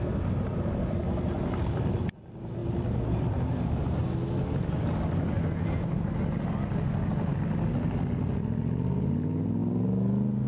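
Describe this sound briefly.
Cars' V8 engines running as they pull out and drive off.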